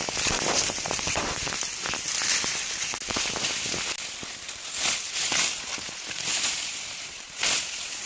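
Broom grass leaves rustling and stalks snapping as the flowering stems are plucked by hand: irregular crackles and sharp snaps over a rustle of leaves, with the loudest snaps near the end.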